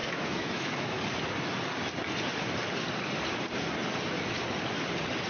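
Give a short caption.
Paper cup making machine running, a steady dense mechanical clatter.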